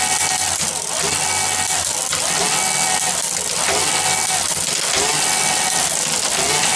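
Bafang BBS02 mid-drive motor whining as it drives the chain and spinning rear wheel, with the chain running over the cassette. The whine cuts out briefly and picks up again about every second and a half, with clicks of the chain jumping cogs: the shift sensor cutting motor power as each gear change is made.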